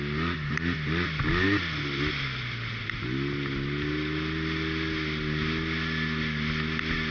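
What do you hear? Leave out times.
2010 Arctic Cat Z1 Turbo snowmobile's turbocharged four-stroke twin running under way on a trail.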